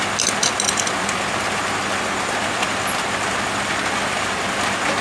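A cluster of light clicks, with one more near the end, as a phone circuit board is handled and lifted out of a metal board holder, over a steady background hiss.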